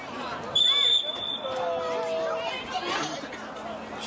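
A referee's whistle blown once, a short steady blast about a second in, over spectators talking and calling out.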